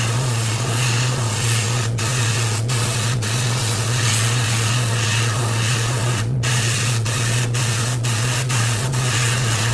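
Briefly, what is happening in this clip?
Gravity-feed airbrush spraying pearlized gold paint in light passes: a steady hiss of air and paint, cut by many brief stops, over a steady low hum.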